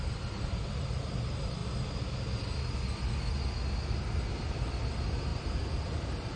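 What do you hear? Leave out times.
Steady low rumble and airy hiss of a running furnace blower, with a faint high whine above it.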